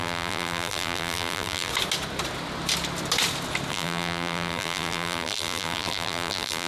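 Irregular light clicks and knocks of someone moving about on a slatted bamboo floor and picking up hand tools, about ten in all, the sharpest a little past halfway and near the end, over a steady outdoor hiss.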